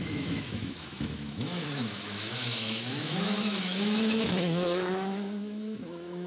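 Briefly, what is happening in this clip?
Rally car engine approaching and passing close: the revs drop as it slows into the corner.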